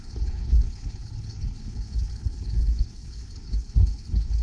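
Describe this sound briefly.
Mercedes-Benz ML320 CDI's V6 turbo diesel idling steadily.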